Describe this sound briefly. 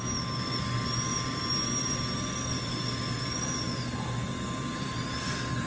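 High-speed dental air-turbine drill whining.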